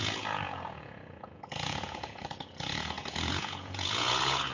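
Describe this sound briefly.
Small air-cooled petrol engine with water injection running on a test rig, its revs rising and falling.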